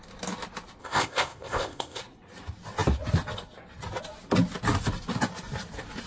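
A cardboard box being opened by hand: its lid and inner flaps lifted and folded back, with scattered scrapes, rustles and light taps. The loudest is a little under four and a half seconds in.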